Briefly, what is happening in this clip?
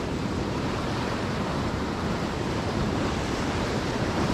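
Sea surf washing steadily, with wind buffeting the microphone.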